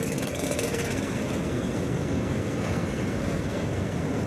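Motorcycle riding along a road: steady engine and road noise under a heavy rumble of strong wind on the microphone.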